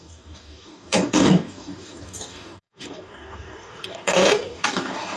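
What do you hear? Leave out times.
A metal ladle stirring and knocking against a kadai of sambar in a quick run of clinks.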